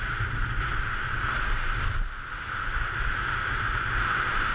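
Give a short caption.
Wind rushing over the microphone of a camera carried by a fast-moving downhill skier, mixed with the steady scrape and hiss of skis on packed snow.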